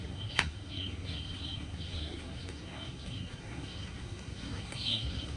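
Birds chirping in short repeated calls over a low steady rumble, with one sharp click about half a second in.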